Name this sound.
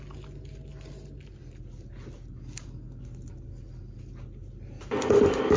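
cooking pot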